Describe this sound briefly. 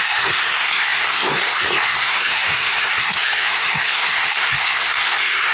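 Close-up eating sounds: soft chewing, lip smacks and small clicks as food is eaten by hand. Behind them runs a steady, even hiss.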